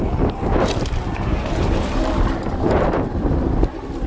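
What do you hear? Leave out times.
Wind buffeting an action camera's microphone as a downhill mountain bike runs fast over rough dirt, the bike rattling throughout with a few sharp knocks from bumps and impacts.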